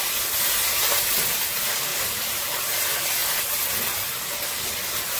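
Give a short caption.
A thick sauce of red pepper paste and tomato paste sizzling in a frying pan on the stove, with a steady frying hiss while a spatula stirs it.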